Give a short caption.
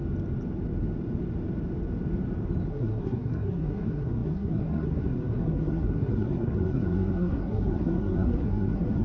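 Boeing 737-700's CFM56-7B engines heard inside the cabin from a window seat by the engine: a steady rumble with a thin whine.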